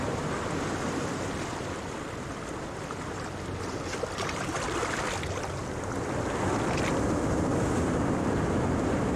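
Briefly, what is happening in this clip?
Ocean surf.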